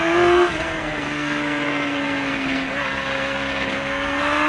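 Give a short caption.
Onboard sound of a Kawasaki ZXR400's inline-four engine at racing pace, its pitch climbing and falling as it accelerates and slows. Several abrupt pitch jumps mark gear changes, heard over steady wind rush.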